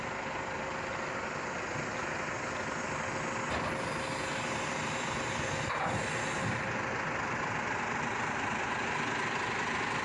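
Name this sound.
truck engine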